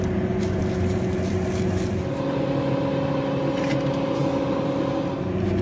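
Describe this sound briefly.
Small electric motor running steadily.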